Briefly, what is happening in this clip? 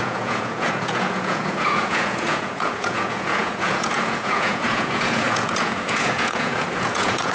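Irregular light clicks and knocks of hand work on small parts.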